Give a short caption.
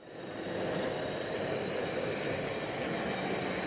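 Engine sounds from radio-controlled scale model trucks' sound modules, running steadily over a loud hall din.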